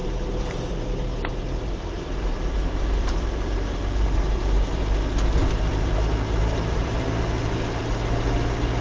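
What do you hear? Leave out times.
Car engine and wet-road tyre noise heard from inside the cabin while driving.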